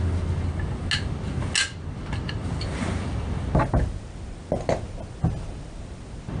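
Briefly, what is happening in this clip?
Sharp metallic clicks and clinks from an ATV's drum-brake backing plate and its parts being handled and worked off the wheel hub: a handful of separate knocks.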